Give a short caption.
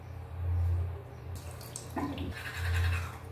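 Teeth being brushed with a manual toothbrush: uneven stretches of scrubbing.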